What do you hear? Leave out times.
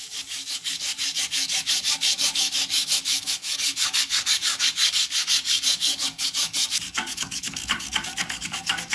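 Sandpaper rubbed by hand on the steel jaw of an old pipe wrench.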